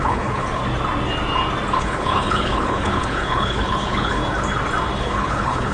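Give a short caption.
Sugar glider licking and chewing pomegranate arils.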